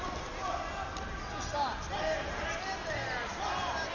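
Busy wrestling-tournament hall: many overlapping voices and shouts from coaches and spectators echoing in the large room, with short squeaks and thuds from the mats.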